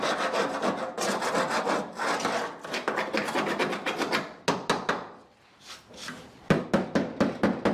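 Hand scraping on the car's bodywork in quick back-and-forth strokes, about five or six a second. The strokes pause for about two seconds midway, then resume.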